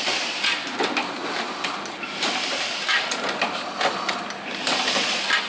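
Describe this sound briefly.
Heidelberg GTP (Windmill) platen press running.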